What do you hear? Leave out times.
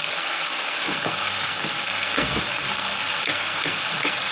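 Vegetables sizzling steadily in a frying pan, with a knife chopping a yellow courgette on a wooden cutting board.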